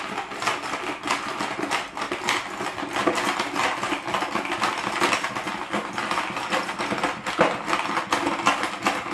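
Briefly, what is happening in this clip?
Hungry Dino marble-grabbing game, a Hungry Hungry Hippos-style plastic board game, in play: several players press the dinosaurs' levers over and over, giving a fast, continuous clatter of snapping plastic jaws and small plastic balls rattling across the board.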